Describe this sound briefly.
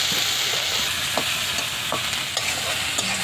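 Sliced onions and green chillies frying in oil in an iron wok, a steady sizzle with a metal spatula scraping and tapping against the pan as they are stirred.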